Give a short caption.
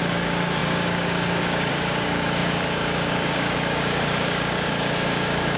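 Petrol engine fitted with a Thunderstorm Generator plasmoid unit running steadily, its water bubbler switched on.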